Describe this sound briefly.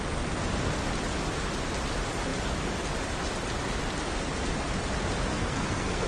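Steady rain falling: an even hiss of rainfall with faint scattered droplet ticks.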